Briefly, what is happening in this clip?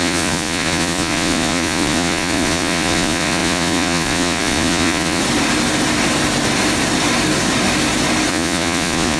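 Automatic aerosol-can water-bath leak testing machine running.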